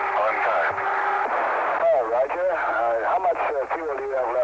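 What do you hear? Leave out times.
Voices over a spacecraft-to-ground radio link.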